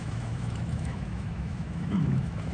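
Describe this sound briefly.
Puppies play-fighting.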